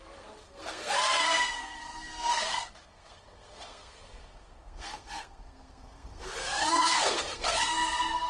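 Racing quadcopter's Air2205 2000kv brushless motors spinning 5-inch three-blade props, whining with a pitch that rises and falls with the throttle. Two loud throttle bursts, one about one and a half seconds in and one near the end, with a fainter whine in between.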